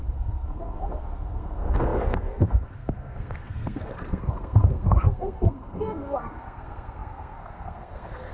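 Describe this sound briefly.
Muffled water sloshing and gurgling around a waterproof action camera held in and just under the surface of a shallow river, with scattered knocks and handling bumps.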